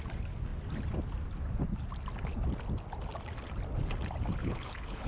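Wind buffeting the microphone with a heavy, steady low rumble, over water lapping and slapping against a float tube.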